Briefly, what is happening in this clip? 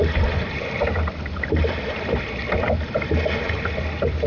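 Small waves lapping and slapping against the hull of a kayak at the water's edge, in irregular splashes and low knocks.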